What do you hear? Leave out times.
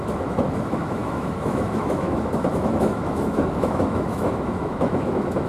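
Running noise inside the passenger car of a JR 211 series 3000-subseries electric multiple unit under way: a steady rumble of the wheels on the rails.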